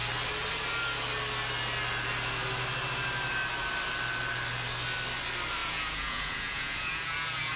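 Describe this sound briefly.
A DeWalt circular saw cutting across a thick milled timber post.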